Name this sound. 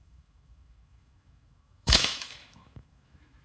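rifle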